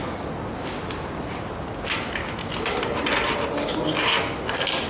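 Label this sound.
hand tools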